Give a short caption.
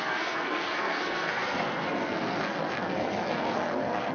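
Jet noise of a Mitsubishi F-2 fighter's single F110 turbofan in flight, loud and steady.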